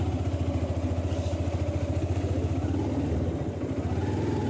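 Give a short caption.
A small engine, like a motorcycle's, running steadily, with a higher wavering tone that rises and falls several times.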